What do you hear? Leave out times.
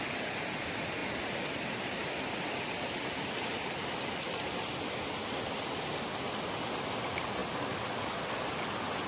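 Shallow forest stream running over rocks and stones, a steady rushing and rippling of water.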